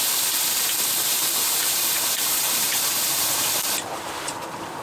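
Beef slices sizzling on a hot griddle pan, a steady hiss with a few small pops. It cuts off abruptly about four seconds in, leaving a quieter background with a few light clicks.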